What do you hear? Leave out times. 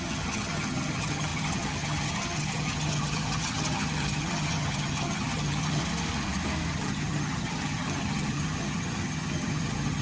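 Kubota DC-70 combine harvester's diesel engine running steadily as the machine cuts and threshes rice, a constant low mechanical hum.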